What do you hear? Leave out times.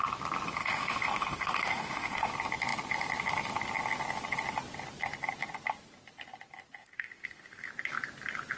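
Espresso streaming from a bottomless portafilter into a ceramic cup: a crackling, trickling pour with a ringing tone that slowly drops in pitch.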